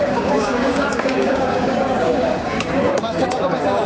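People chattering, with several short, sharp cracks as a large silver carp is pushed down and cut through on an upright fixed blade.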